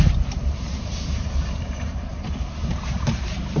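A full five-gallon plastic water jug set down in a car with a heavy thump, followed by a steady low rumble and a couple of faint knocks near the end.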